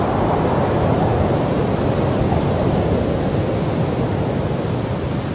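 A steady, even rushing noise like wind, with no engine note or other distinct events in it.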